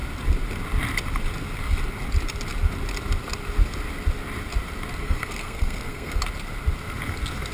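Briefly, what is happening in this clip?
Dog sled running along a snowy trail behind its team: a steady hiss of the runners sliding on snow, with frequent irregular low knocks as the sled jolts over the trail.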